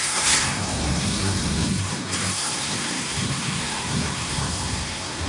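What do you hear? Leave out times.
Fiber laser tube-cutting machine running, with a loud hiss of gas from the cutting head that stops and restarts several times between cuts, over a low steady machine hum.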